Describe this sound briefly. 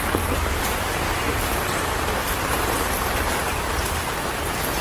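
Steady rain falling on a waterlogged alley's puddles and scattered plastic litter.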